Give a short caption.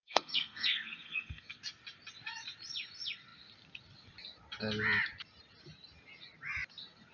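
Crows cawing again and again.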